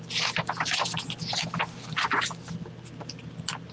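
Paper journal pages being turned and brushed by hand: a run of short papery rustles, busiest in the first two and a half seconds and sparser after, over a faint steady low hum.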